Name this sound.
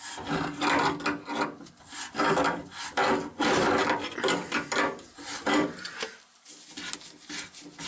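cloth rubbing pipe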